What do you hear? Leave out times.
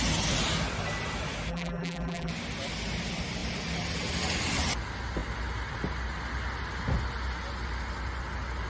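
Road traffic on wet asphalt: cars passing with a hiss of wet tyres over a steady low engine rumble. The hiss changes abruptly in level and brightness a few times.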